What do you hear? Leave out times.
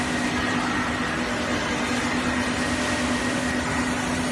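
Steady mechanical drone of factory machinery, with a constant low hum running through it.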